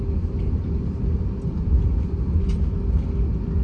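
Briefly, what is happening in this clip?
Steady low cabin rumble of an Airbus A321-231 on the ground, its IAE V2500 engines at low thrust, with a steady hum and a few light knocks.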